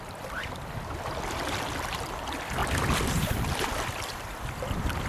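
Wind buffeting the camera microphone in gusts over the rush of river current, the buffeting louder from about two and a half seconds in.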